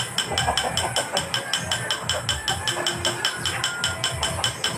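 A fast, even mechanical ticking, about eight clicks a second, with faint low pulsing beneath it.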